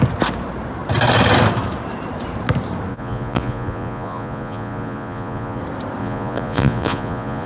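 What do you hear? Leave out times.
A basketball bouncing on an asphalt court, a few sharp single bounces.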